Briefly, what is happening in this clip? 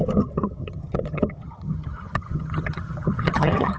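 Seawater sloshing and lapping around a microphone at the waterline as it dips in and out of the surface.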